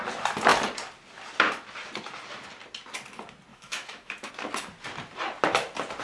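A ring binder and papers handled on a wooden tabletop: irregular knocks and clicks with paper rustling, the sharpest knocks about a half and one and a half seconds in.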